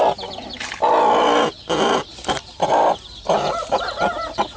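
Aseel mother hen with a chick growling in several short, harsh bursts, a hen's protective warning at being disturbed, turning to softer wavering calls in the last second or so.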